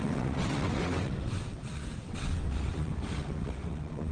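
Electric train passing at moderate speed, its wheels clattering over rail joints in a regular rhythm, with a bus engine running close by at first and fading away.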